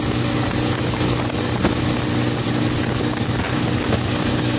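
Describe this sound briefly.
Mercury outboard motor running steadily at speed while towing, a constant engine drone, with wind noise on the microphone.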